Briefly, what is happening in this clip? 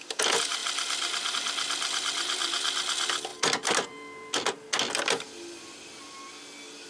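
The cassette transport of a Sony CMT-NEZ30 micro stereo, running with its door off.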